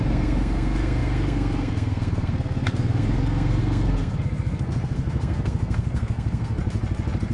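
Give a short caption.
ATV engine heard from on board, revving up and down again and again as it rides.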